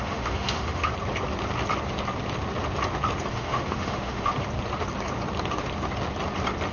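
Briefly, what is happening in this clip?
Steady rain on a corrugated roof: an even hiss of rainfall with scattered louder drips ticking on the sheeting.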